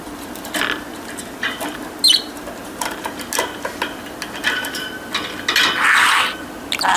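Pet budgerigar chattering: scattered short chirps and clicks at first, then denser, louder bursts of its mimicked-speech chatter over the last two seconds.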